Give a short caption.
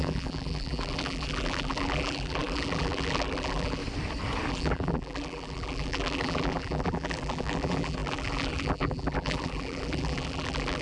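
Wind rushing over the microphone and a mountain bike's tyres rumbling on a dirt trail, with frequent knocks and rattles as the bike runs over bumps.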